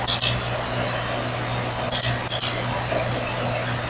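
Computer mouse button clicked in three quick double-clicks: one near the start and two more about two seconds in, over a faint steady low hum.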